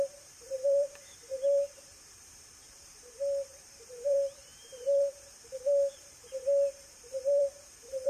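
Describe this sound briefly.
Ruddy ground-dove (Columbina talpacoti) cooing.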